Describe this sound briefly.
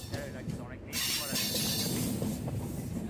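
Passenger train running on the rails, heard from the open doorway of the carriage: a continuous rolling rumble of wheels on track, with a high wheel squeal coming and going.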